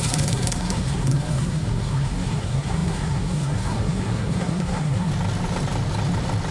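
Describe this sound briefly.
Boeing 737 NG takeoff roll heard from the cockpit: a steady, loud rumble of the CFM56-7B engines at takeoff thrust and the wheels running down the runway as the jet accelerates toward V1.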